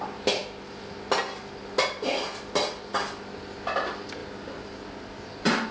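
A metal spoon scrapes and knocks against a wok and clinks on a plate as cooked garlic prawns are served out. There are about eight sharp scrapes and clinks, and the loudest comes near the end.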